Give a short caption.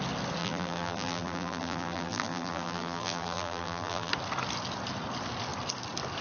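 Plastic stroller wheels rolling over rough asphalt: a steady rumbling noise with scattered small clicks and rattles from the wheels and frame.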